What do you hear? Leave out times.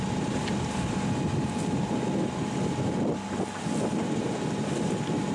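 Steady rumble of a boat's engine running, with wind buffeting the microphone and a faint steady whine over it.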